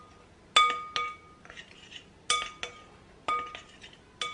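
A metal spoon stirring dry flour and spices in a glass mixing bowl. It clinks against the glass about seven times, mostly in quick pairs, and each strike leaves the bowl ringing briefly. Between strikes there is a soft scrape of the spoon through the flour.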